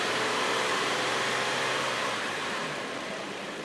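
2007 Hyundai Sonata's 3.3 V6 engine running at a raised idle under the open hood, a steady mechanical hum that eases down slightly in the second half.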